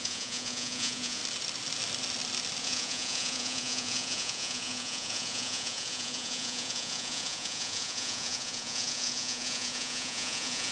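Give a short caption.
Robotic MIG welding arc running continuously on heavy steel plate: a steady sizzling hiss with a low buzz underneath.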